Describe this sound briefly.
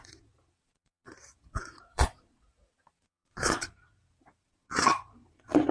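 Peeled sugarcane being bitten and chewed close to a lapel microphone.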